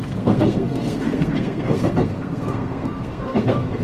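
Electric passenger train running between stations on the JR West Yamatoji Line, a steady low rumble from inside the car with three short knocks as the wheels cross rail joints.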